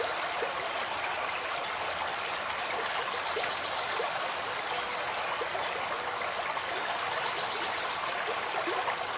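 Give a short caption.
Small waves on a choppy lake lapping and splashing against shoreline rocks, a steady wash of water with no letup.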